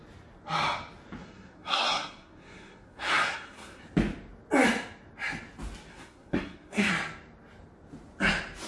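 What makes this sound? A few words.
breathing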